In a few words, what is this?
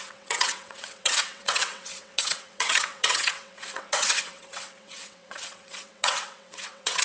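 spoon and tray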